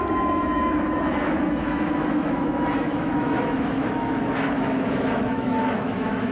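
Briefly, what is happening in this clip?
Airbus A320 jet airliner climbing away after takeoff. Its engines make a loud, steady roar with a whining tone that slowly falls in pitch as the aircraft moves off.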